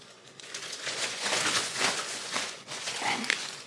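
Plastic mailer bag crinkling in irregular rustles as it is opened and handled and a garment is pulled out of it.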